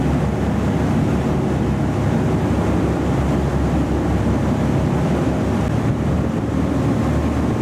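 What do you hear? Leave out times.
A river cruise boat's engines drone steadily while water rushes along the hull in its wake, with wind buffeting the microphone.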